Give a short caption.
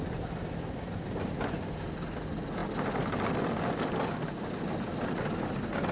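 Small engine-driven rail cart running along damaged track: a steady low engine hum under the rattle and clack of the wheels on the rails.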